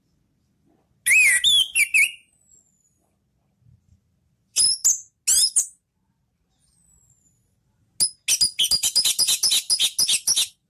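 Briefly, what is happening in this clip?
An orange-headed thrush singing loud, high phrases in six separate bursts with short silences between. Two of the longer bursts are rapid chattering strings of many quick repeated notes.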